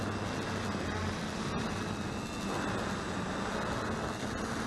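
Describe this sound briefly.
Eye One Xtreme quadcopter's electric motors and propellers buzzing steadily in flight, heard up close from the camera mounted on the craft. The pitch wavers only slightly as it flies.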